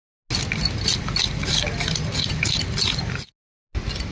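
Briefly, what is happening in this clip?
Chitol fish (clown knifefish) being cut on a boti.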